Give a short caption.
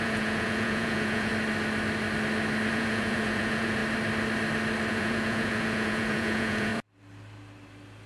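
Case IH 1660 Axial-Flow combine running under load, heard from inside its cab, as its unloading auger empties shelled corn into a truck.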